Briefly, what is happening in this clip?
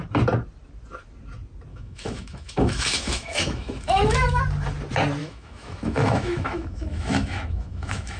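Brief bits of voice and scattered knocks and clatter over low room noise.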